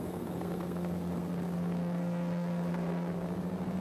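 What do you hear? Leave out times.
Electric brushless motor and propeller of a GWS Slow Stick RC plane running steadily, heard from the onboard camera with a rush of air.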